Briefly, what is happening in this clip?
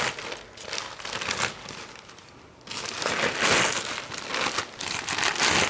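Plastic courier mailer and plastic wrapping being torn open and crinkled by hand.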